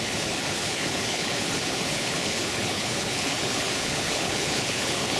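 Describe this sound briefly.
Clear Creek, a Rocky Mountain stream running high, rushing as whitewater over boulders in a steady, unbroken rush of water.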